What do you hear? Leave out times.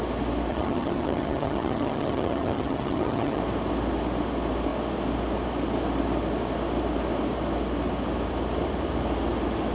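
Steady rumbling background noise that holds an even level throughout, with no distinct events.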